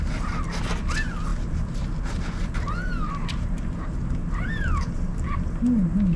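Newborn kitten mewing: a few thin, high-pitched cries, each rising and falling, about two seconds apart, over a steady low background hum.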